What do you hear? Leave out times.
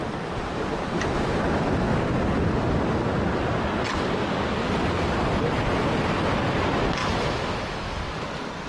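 Steady surf and wind noise.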